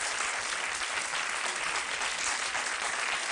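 Studio audience applauding, a dense, steady clapping with no let-up.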